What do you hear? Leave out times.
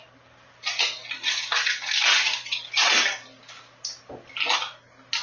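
Stacks of Panini Prizm trading cards being handled and sorted by hand: irregular dry swishes and rustles as cards slide against each other, coming in short bursts with brief pauses between them.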